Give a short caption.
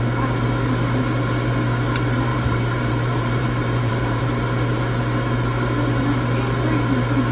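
Air fryer running mid-cook: a steady, unchanging fan hum with a strong low drone.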